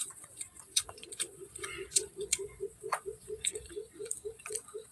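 Chopsticks clicking against a bowl and a metal tray as rice noodles are picked up, a few sharp clicks at irregular times. Beneath them is a soft low ticking about five times a second and a steady high-pitched whine.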